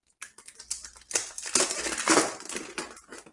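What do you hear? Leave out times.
Foil trading-card pack wrappers being torn open and crinkled, one pack after another.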